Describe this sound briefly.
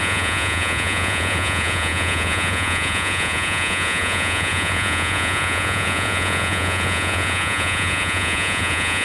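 Engine of a small caged single-seat racing car, heard from the car itself, running at racing speed. The level stays steady with no let-up.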